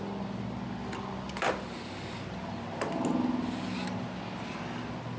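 Handling clicks from a lawnmower engine's plastic recoil starter assembly being worked with pliers to pull the old cord out of the pulley. There is a sharp click about one and a half seconds in and a brief rattle about three seconds in, over a steady low hum.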